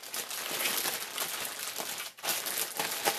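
Plastic gallon zip-top bag crinkling as hands press it shut and seal it, with marinated beef slices inside; a short pause comes about two seconds in.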